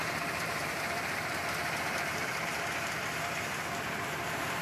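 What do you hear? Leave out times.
A small diesel engine driving a paddy thresher runs steadily at working speed, with the threshing drum whirring as rice stalks are fed into it.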